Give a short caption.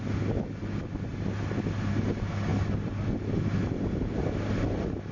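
Engine-driven sprayer running with a steady low hum while binder solution is sprayed over a dirt stockpile, under wind rushing on the microphone.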